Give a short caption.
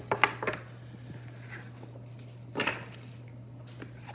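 Paper sheets and a cardboard game box being handled, with sharp clicks as items are set down.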